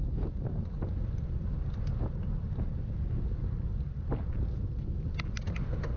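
Wind buffeting the microphone of a bike-mounted camera on an exposed climb, a steady low rumble. Scattered faint clicks run through it, with a quick cluster of sharp clicks about five seconds in.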